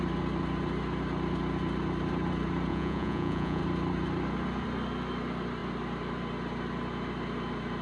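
Kohler 14RCAL natural-gas standby generator engine running steadily under the house load; about four and a half seconds in its note changes slightly. The gas pressure feeding it is marginal, around 5 inches of water column, coming up to just over 6.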